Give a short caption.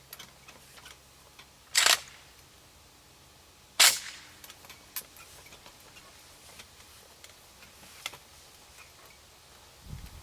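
Sharp metal clacks from an AK-pattern VEPR rifle being handled and readied on the bench.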